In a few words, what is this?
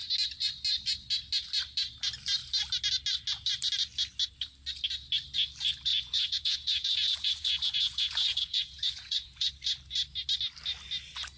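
animal chorus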